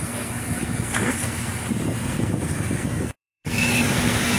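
Steady low rumble of machinery on a fishing boat's deck during unloading. It drops out for a moment at an edit about three seconds in, then comes back with a steady hum and a short high beep repeating a few times.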